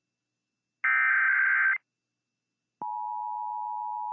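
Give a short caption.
Emergency Alert System required monthly test.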